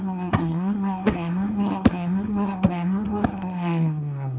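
Remapped small hatchback engine held at raised revs and blipped up and down, its exhaust giving six sharp pops and bangs about half a second to a second apart, the sign of a pop-and-bang map. The revs drop back toward idle near the end.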